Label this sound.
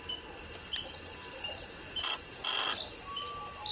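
songbird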